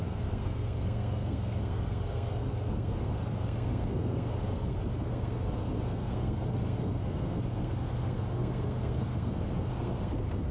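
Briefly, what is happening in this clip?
2021 Harley-Davidson Road King's Milwaukee-Eight V-twin running steadily at road speed, a low rumble under a steady rush of wind and road noise.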